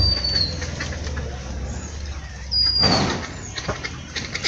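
A bird's short, high whistle falling in pitch, heard twice about two and a half seconds apart. A brief rustling burst comes about three seconds in, and a run of quick ticks near the end.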